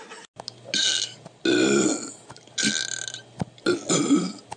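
A man gagging on command: five short, loud retching croaks from the throat, about a second apart.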